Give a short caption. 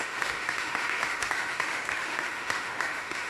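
Audience applauding.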